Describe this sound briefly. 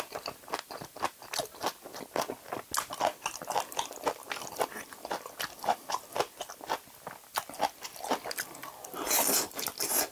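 Close-miked chewing of a mouthful of Chapagetti black-bean instant noodles, wet mouth sounds with many small sharp clicks.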